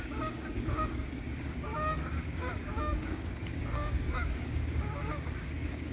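A group of Muscovy ducklings peeping: many short, high chirps, several a second, overlapping from different birds, over a steady low background rumble.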